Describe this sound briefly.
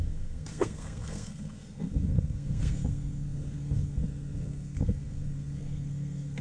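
Wind buffeting the microphone on an open boat, with a few sharp knocks on deck.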